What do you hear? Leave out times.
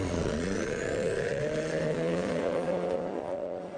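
An engine revving.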